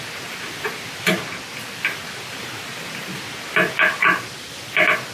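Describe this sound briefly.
Small screwdriver clicking on the terminal screw in the brass end cap of a CO2 laser tube as the wire connection is tightened: a couple of faint clicks.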